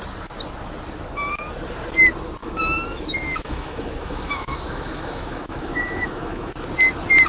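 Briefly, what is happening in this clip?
Bald eagles chirping at the nest: about eight short, high, slightly gliding chirps, singly and in pairs.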